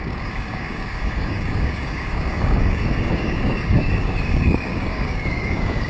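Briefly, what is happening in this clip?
Wind buffeting a phone microphone as it moves along a street, a steady rumble with road noise.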